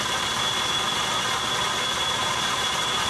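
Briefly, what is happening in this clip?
Metal lathe running steadily at speed, turning a steel workpiece, with a steady high whine from the machine and the cut. The tool is taking a turning pass to reduce the diameter.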